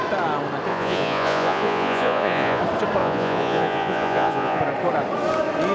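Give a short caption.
Roller hockey play in a sports hall: sharp knocks of sticks on the ball and of the ball against the boards, with the clatter of skates, over spectators' shouting and cheering.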